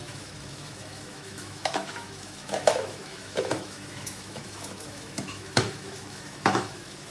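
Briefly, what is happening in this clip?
Steel spoon stirring okra curry in a stainless steel kadai over a faint sizzle, knocking and scraping against the pan.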